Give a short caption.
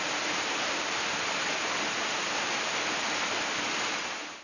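Waterfall pouring down onto rocks: a steady, dense rush of falling water.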